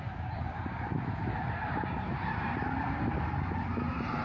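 Camaro being driven hard around an autocross cone course, engine running with tyres skidding, its engine note rising about two seconds in.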